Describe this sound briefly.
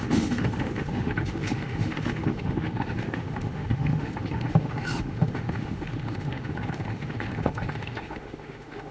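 A pot of vegetable soup with pork ribs bubbling on the stove.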